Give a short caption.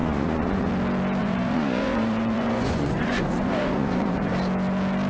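Rally car's engine heard from inside the cabin under hard driving, loud and steady over road noise.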